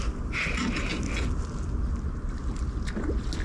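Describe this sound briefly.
Wind rumbling on the microphone, with irregular small water splashes and sloshes as a big surface pencil bait is worked in toward the rocks.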